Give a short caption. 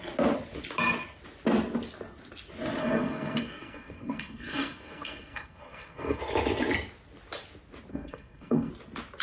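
Chopsticks and spoons clicking and scraping against ceramic bowls as two people eat, in short, irregular clinks.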